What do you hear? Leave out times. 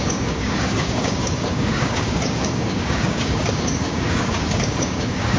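Automated wet-wipes packaging line running, a lid-applicator delta robot and conveyor working: a steady machine noise with repeated sharp mechanical clicks.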